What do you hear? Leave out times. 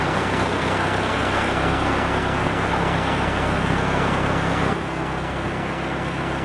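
Massey Ferguson 300 tractor engine running steadily while it drives the backhoe hydraulics, its pitch shifting slightly as the boom is worked.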